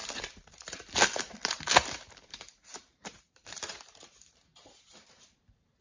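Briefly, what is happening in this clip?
Topps Mega Match Attax card packet's wrapper being torn open and crinkled.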